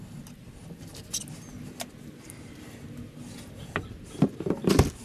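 Knife cutting catfish meat on a plastic cutting board, with small scrapes and clicks. About three and a half to four and a half seconds in comes a short cluster of louder knocks and handling sounds as the fish is picked up and moved.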